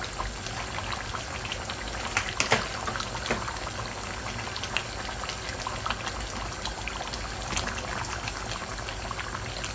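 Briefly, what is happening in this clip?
Pot of chicken pieces simmering in their liquid, bubbling steadily, with a few knocks and scrapes of a wooden spatula stirring in the spices.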